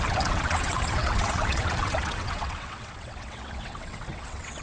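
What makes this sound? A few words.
brook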